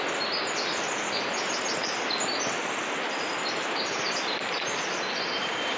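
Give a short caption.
Forest ambience: a steady rush of distant flowing water.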